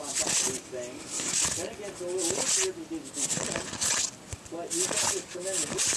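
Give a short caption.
Magic.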